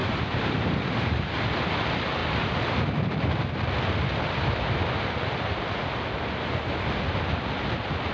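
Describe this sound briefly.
Wind buffeting the microphone of a camera on a moving motorcycle: a steady, loud rushing noise, heaviest in the low end.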